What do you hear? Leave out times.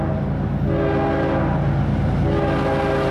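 Diesel freight locomotive's multi-chime air horn sounding the grade-crossing signal, long, long, short, long, getting louder as it approaches.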